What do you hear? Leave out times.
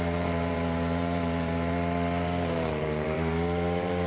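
Tanaka brush cutter's small petrol engine catching on the pull start and running loud and steady close by, its pitch dipping and rising a few times as the throttle is worked.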